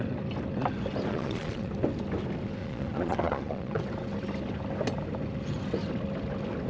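Small boat's outboard motor running slowly at a knot or two with a steady hum, over the rush of wind and water, with a few short knocks.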